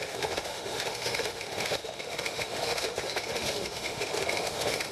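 Diamondback Recoil e-bike with a Magic Pie hub motor rattling rapidly as it rides over bumpy dirt trail: the bike and its steel front fork clatter with every jolt, over a steady tyre and rolling noise.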